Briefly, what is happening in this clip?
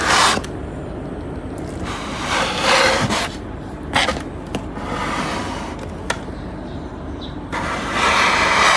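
Cardboard toy boxes with clear plastic windows being handled and slid on a tabletop.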